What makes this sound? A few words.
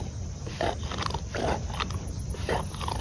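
dog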